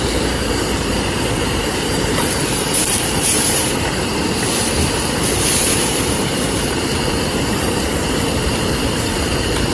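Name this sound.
boiling water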